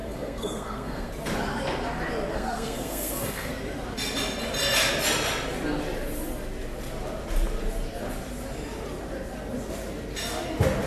recorded june 16, 2008. - project: "hasenbrot - a private sound diary"
Zurich, Switzerland